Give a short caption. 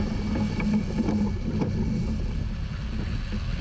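Steady low rumble of a sport-fishing boat's engines running under way, with the wash of the wake and wind buffeting the microphone.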